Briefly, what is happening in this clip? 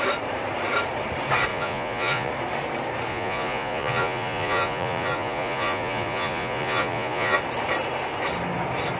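Pointed gourd (potol) skin being scraped against the blade of a boti, a fixed Bengali kitchen blade.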